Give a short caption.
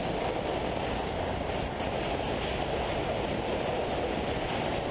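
Onboard sound of a 9 hp racing kart's engine running at speed around a track, buried in a steady, loud rush of wind and road noise.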